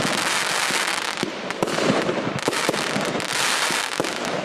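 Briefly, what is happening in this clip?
Piromax Nitrogen PXB3910 consumer firework battery (47 shots, 25/30/48 mm calibre) firing a continuous barrage.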